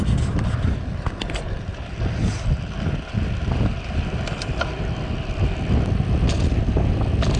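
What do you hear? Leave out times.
Wind buffeting the microphone of a bicycle rider's camera at riding speed.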